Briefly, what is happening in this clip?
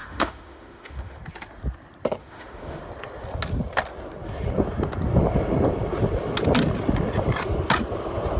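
Skateboard wheels rolling on concrete, with sharp clacks of tail pops and landings at irregular intervals, and a stretch of the trucks grinding along a metal rail.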